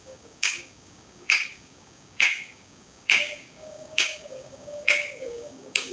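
Seven sharp clicks at an even pace, a little under a second apart, keeping time through a held breath.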